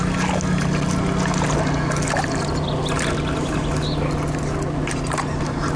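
Water lapping and trickling around an inflatable boat over a steady low hum, with a few light clicks, about 2 and 5 seconds in, as a small fish on a spinning rod is brought to the boat and taken in hand.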